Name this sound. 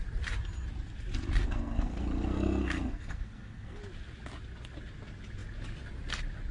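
vehicle engine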